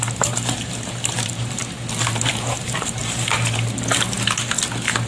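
Raw chicken backbones being rubbed and handled by hand in a plastic tub: scattered wet squelches and small clicks over a steady low hum.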